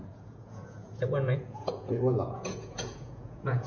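Steel knife and fork scraping and clinking against a ceramic plate while cutting through a crisp croissant, with one sharper clink about two-thirds of the way through.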